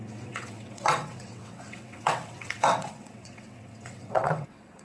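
A hand mixing wet maida-and-rava dough in a plastic bowl, with a few sharp clicks and knocks as it works, over a steady low hum that stops near the end.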